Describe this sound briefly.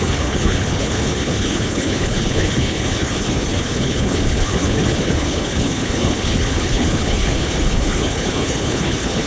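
Steady rush of flowing water from a mountain stream.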